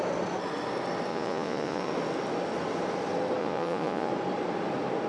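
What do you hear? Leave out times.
Electric drive motors and gearboxes of radio-controlled scale model tractors whining steadily over a constant rushing noise.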